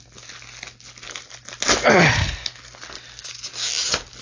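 Black plastic poly mailer crinkling and tearing as it is pulled open by hand, its tape being torn off. About two seconds in comes a short sound whose pitch falls steeply, the loudest moment.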